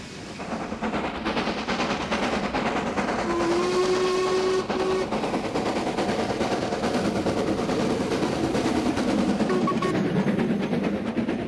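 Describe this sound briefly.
War Department Austerity 2-10-0 steam locomotive working hard.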